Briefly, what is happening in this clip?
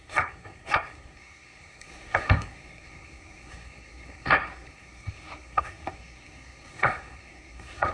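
Chef's knife dicing zucchini and slicing chili peppers on a wooden cutting board.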